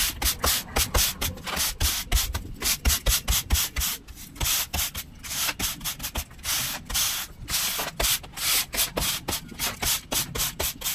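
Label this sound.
broom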